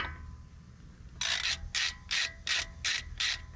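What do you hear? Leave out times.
Ratchet clicking as the last spindle nut on a Dana 60 front hub is loosened with a spindle-nut socket.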